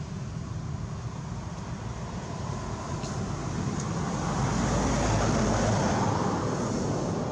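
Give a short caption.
Road traffic noise, a vehicle passing.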